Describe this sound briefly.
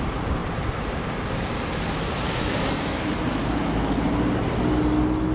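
Road traffic on a two-lane highway: cars and pickup trucks driving past one after another, tyre and engine noise swelling and fading with each pass.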